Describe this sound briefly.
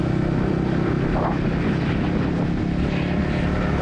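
Yamaha XSR155's single-cylinder engine running at a fairly steady pace while riding in city traffic, heard from the rider's helmet, with a little change in engine pitch along the way. Surrounding traffic noise runs underneath.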